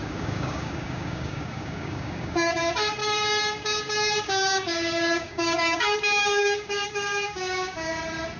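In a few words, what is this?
bus horn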